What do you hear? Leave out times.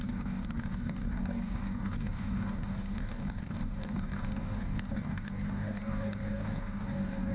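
Off-road vehicle engine running steadily under way, loud and close to the microphone, with only slight changes in pitch as it travels.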